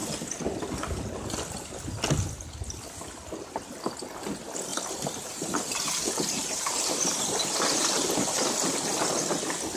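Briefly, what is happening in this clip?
Kayak moving through a field of broken-up, needle-like spring lake ice: a continuous crackling and tinkling of ice fragments against the boat, with a few louder knocks.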